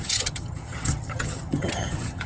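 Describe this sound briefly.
Hand ratchet clicking in short, uneven strokes, with some metal scraping, as a transmission drain plug is snugged down until its crush washer compresses.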